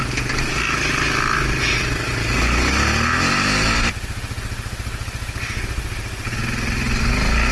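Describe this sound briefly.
ATV engine running while being ridden on a dirt trail, its pitch rising and falling with the throttle. The sound changes abruptly several times.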